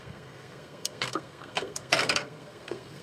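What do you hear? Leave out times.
Handling noises as a caught sea bass is unhooked from a lure on a boat.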